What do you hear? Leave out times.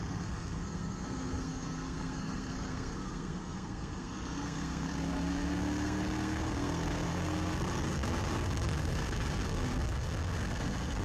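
Motorcycle engine running under way, heard from a camera mounted on the bike, with steady wind and road noise.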